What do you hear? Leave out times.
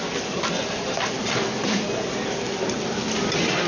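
Busy open-air market bustle: a steady background din with scattered sharp clacks and knocks.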